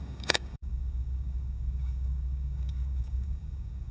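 A loud, sharp click of a button or dial on a Canon SL2 DSLR body, heard as handling noise through the camera's own microphone. Just under a second in the sound drops out briefly, and then a steady low rumble carries on with a few faint clicks.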